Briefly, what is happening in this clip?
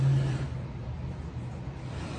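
A motor vehicle passing by outside.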